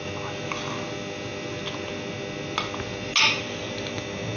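Metal spoon knocking against a glass bowl while gram flour is tipped in: about three seconds in, a light tap and then a sharper clink, over a faint steady electrical hum.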